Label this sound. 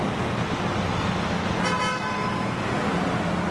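factory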